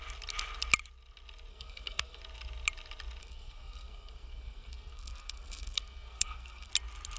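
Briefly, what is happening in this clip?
Strong tornado wind buffeting a vehicle as a low, steady rumble, with irregular sharp ticks and taps of wind-blown dust and debris striking it.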